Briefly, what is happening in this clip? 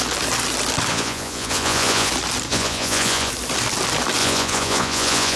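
Clear plastic garment bag crinkling and crackling as it is handled and pulled open, with many sharp crackles throughout.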